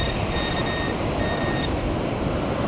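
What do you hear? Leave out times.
Handheld metal-detecting pinpointer beeping on and off in short high-pitched pulses as it is pushed through a pile of dug beach sand to close in on a target, over a steady rushing noise.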